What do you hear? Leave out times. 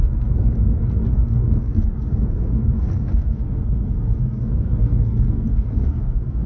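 Steady low rumble of a car driving along city streets, engine and tyre noise heard from inside the cabin, with a few faint clicks here and there.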